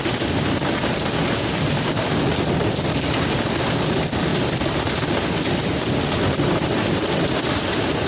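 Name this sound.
rain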